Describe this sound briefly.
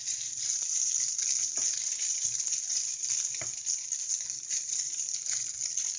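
Diced chicken frying in oil in a non-stick frying pan: a steady high sizzle with scattered small crackles, stirred now and then with a spatula.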